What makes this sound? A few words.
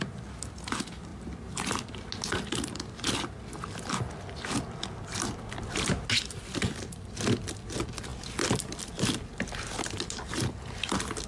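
slime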